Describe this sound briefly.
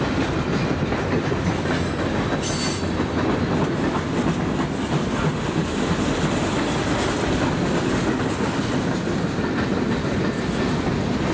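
Freight cars (boxcars, covered hoppers, a tank car) rolling past close by: a steady rumble and clatter of steel wheels over the rail.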